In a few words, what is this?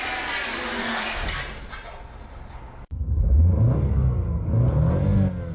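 car engine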